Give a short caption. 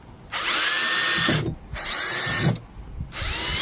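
Cordless drill run in three short bursts, its motor whine rising and levelling off each time, as it drills into a plastic diesel heater fuel tank.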